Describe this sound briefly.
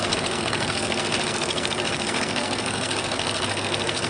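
A 1957 Necchi Supernova Automatica electric sewing machine running steadily, sewing a cam-driven Greek-key embroidery stitch.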